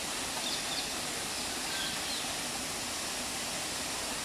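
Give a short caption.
Tall waterfall pouring down a rock face onto rocks: a steady, even rush of falling water.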